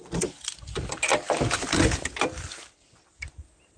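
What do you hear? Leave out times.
Driver's door of a 1985 VAZ-2107 Lada being opened by hand.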